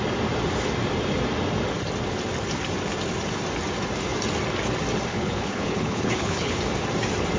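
Chicken curry simmering and sizzling in a stainless-steel pan, with faint scattered crackles over a steady low rumbling noise.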